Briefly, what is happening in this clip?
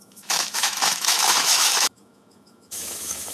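Kitchen cooking sounds.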